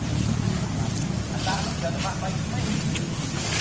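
Wind rumbling steadily on the microphone outdoors, with a few faint ticks and short high blips over it.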